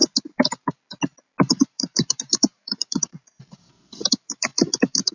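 Typing on a computer keyboard: quick, irregular keystrokes as a short sentence is typed, thinning out briefly a little past the middle.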